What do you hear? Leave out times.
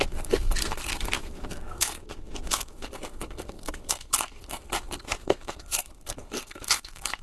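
Close-miked eating: a person chewing and crunching a mouthful of curry and rice eaten by hand, with many sharp wet clicks and smacks throughout.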